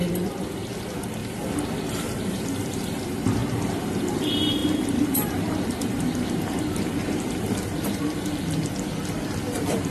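Thick chicken curry gravy simmering in a pan, a faint bubbling with scattered small pops over a low steady hum, and one sharp click about five seconds in.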